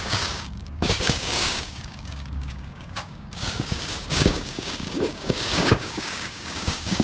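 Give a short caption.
Plastic bag crinkling and rustling, with foam packing and cardboard rubbing, as a new motor is pulled out of its packaging; a few sharp knocks are scattered through.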